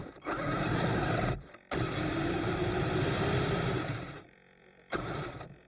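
Kyosho Blizzard RC snowcat's electric drive motors and metal tracks running in three loud spurts, the longest about two and a half seconds, with a faint motor whine in the middle one. Between spurts and near the end only a faint steady hum is left.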